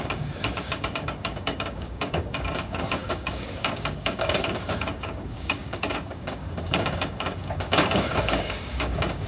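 Irregular light clicking and rattling as the front axle of an AJS Modena 125 scooter is pulled partway out and the wheel is worked loose by hand, with a few sharper knocks near the end.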